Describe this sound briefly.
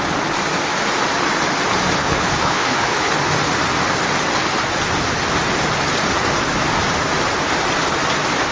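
Steady rain falling on open ground: a dense, even hiss of countless drops that holds constant.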